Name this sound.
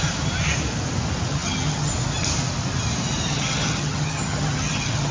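animal call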